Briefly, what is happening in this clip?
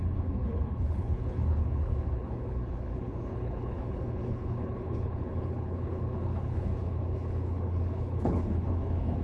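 Rubber-tyred Busan Metro Line 4 light-metro train in a tunnel.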